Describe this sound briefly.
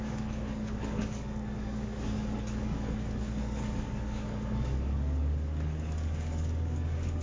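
Diesel multiple unit heard from inside the passenger car while under way: a steady low drone of the underfloor diesel engine with wheel-on-rail running noise.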